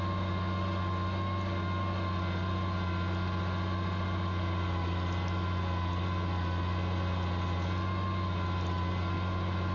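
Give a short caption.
Oliver 77 tractor's six-cylinder engine running at a steady speed under load, pulling a plow through the soil. The engine note holds constant throughout.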